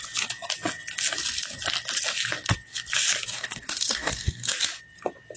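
Plastic wrapper of a Panini NBA Hoops card pack and its paper packaging crinkling and rustling as they are handled, with irregular crackles throughout.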